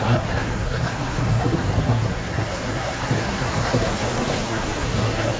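Busy street sound: people talking near the microphone over the steady rumble of car traffic passing on a wide road below.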